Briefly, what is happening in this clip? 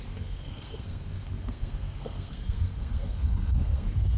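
Steady high buzzing of an insect chorus.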